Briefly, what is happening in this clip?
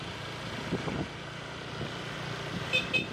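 Motor scooter engines running as the bikes ride along, with wind rumbling on the microphone.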